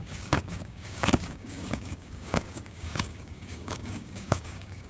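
Topps WWE Heritage trading cards being flicked through by hand, a short soft snap of card stock each time a card is moved to the back of the stack, about six times.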